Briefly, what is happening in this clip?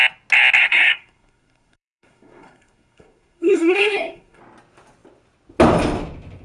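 Operation board game's buzzer going off as the tweezers touch the metal edge of a cavity: a short buzz.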